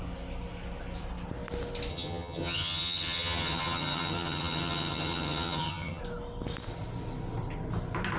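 Electric motor in a railcar restroom's combined dryer-faucet-soap sink unit, whining quickly up to speed, running steadily for about three seconds, then winding down, over running water and a low steady hum. A sharp knock comes near the end.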